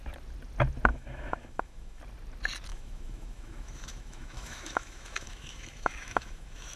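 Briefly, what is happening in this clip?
Underwater sound picked up through a submerged action-camera housing: a low water rumble with irregular sharp clicks and knocks, as eels nose and bump against the camera.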